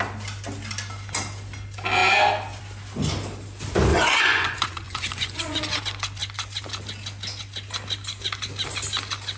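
A macaw gives two loud harsh calls, the second the louder, then an electric flopping-fish toy flaps against a blanket with quick, even ticks several times a second.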